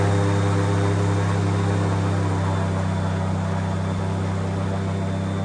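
Aluminum search boat's motor running steadily under way: a loud, even, low drone that holds the same pitch throughout.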